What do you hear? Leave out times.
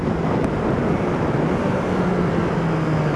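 Motorcycle engine on the move: it drops in pitch as it slows.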